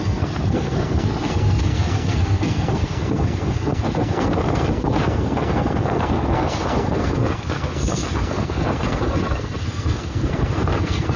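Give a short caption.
Running noise of an ordinary passenger train under way, heard from inside the carriage at an open window: a steady rumble of wheels on the rails mixed with wind rushing past.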